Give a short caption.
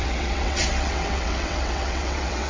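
Yang CK-3B CNC lathe with its spindle running at its maximum 3000 rpm, a steady machine hum and hiss.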